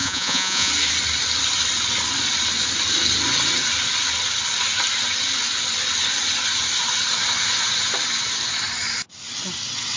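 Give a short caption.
Raw chicken pieces sizzling in a hot wok with onion and garlic, a steady hiss as they are stirred with a spatula.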